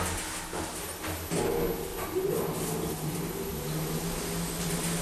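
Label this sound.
elevator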